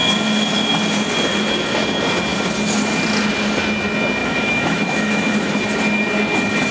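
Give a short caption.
Freight train cars rolling past at close range: the steady rumble and clatter of steel wheels on the rails, with a high wheel squeal held throughout.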